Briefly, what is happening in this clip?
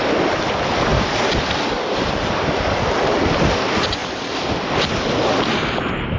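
Whitewater rapids rushing and splashing around a kayak, heard close up from a camera at water level, with the sound changing abruptly several times.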